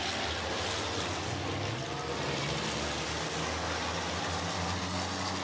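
Race trucks' turbodiesel engines running hard as a close pack passes on the circuit: a steady low engine drone under a broad rush of noise.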